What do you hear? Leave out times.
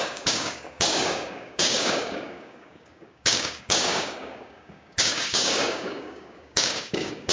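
Pyro King 'Buck Fever' 25-shot consumer firework cake firing shot after shot.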